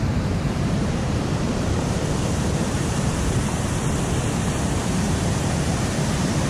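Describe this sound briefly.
Water rushing steadily over a small river waterfall and cascades, a loud, even rush close to the microphone.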